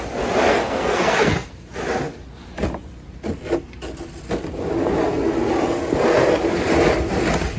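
Long-handled snow brush sweeping packed snow off a car's roof and windshield: long scraping swishes at the start and again from about five seconds in to near the end, with a few short knocks in between.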